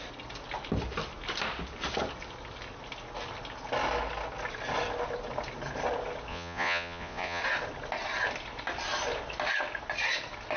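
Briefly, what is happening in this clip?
Diced onions sizzling in melted butter in a nonstick skillet. A wooden spoon stirs them, scraping and knocking against the pan at irregular moments.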